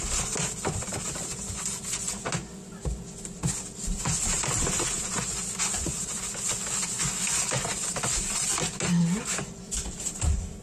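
Hands working in a plastic food container on a counter: scattered light knocks, clicks and rustles of plastic at irregular intervals.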